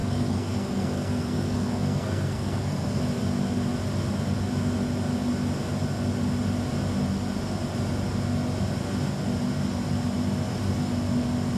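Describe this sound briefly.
Steady mechanical hum of an MRT train standing at the platform with its doors open, a constant drone with several held tones and no breaks.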